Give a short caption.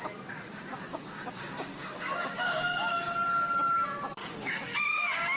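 Roosters crowing in a poultry barn.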